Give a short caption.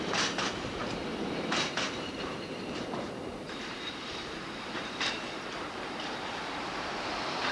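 Empty freight wagons rolling slowly past, their wheels clicking over the rail joints in small groups over a steady rumble.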